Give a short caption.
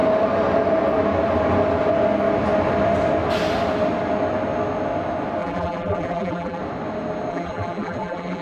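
Electric passenger train pulling out of the station: a traction-motor whine climbs steadily in pitch as it speeds up over the rumble of the wheels.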